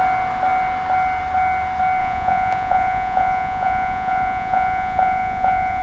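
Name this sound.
crossing bell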